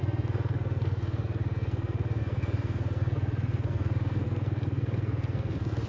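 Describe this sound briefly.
Small motorcycle engine running steadily at low speed while ridden along a dirt trail, with a few scattered crackles mixed in.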